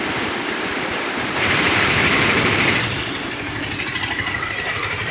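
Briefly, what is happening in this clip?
Field sound of flooding.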